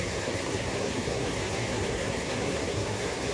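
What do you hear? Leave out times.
Fast-flowing river water rushing steadily over a small cascade: an unbroken, even rush with no pauses.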